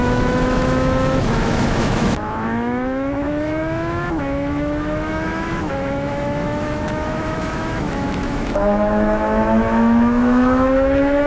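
Kawasaki Z900's inline-four engine through an SC-Project aftermarket exhaust, pulling hard under acceleration. The engine note climbs and then drops sharply as it upshifts with the quickshifter, about three times, and is louder again in the last few seconds.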